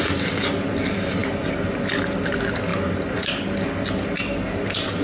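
Close-up mouth sounds of eating a braised pig's trotter: biting, tearing and chewing the soft braised skin and meat, with wet smacking and several sharp clicks, the loudest a little past the middle.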